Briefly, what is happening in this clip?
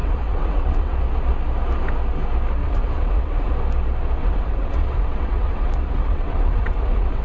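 Land Rover trials vehicle's engine pulling slowly up and over a mud mound: a steady low rumble with no clear rises in revs.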